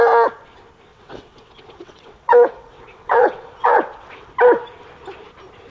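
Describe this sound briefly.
Grand Bleu de Gascogne hounds giving voice close by while hunting hare. First come a few short, separate barks.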